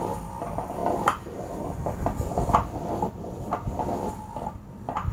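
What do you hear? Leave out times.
Battery-powered Undercover Mouse cat toy running: its wand sweeps under the nylon fabric cover, making soft, irregular rustling with light clicks.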